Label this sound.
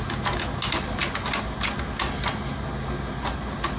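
wall clock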